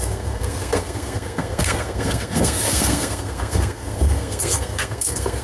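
Scattered light clicks and taps of small objects being handled on a workbench, about seven in all, over a steady low hum.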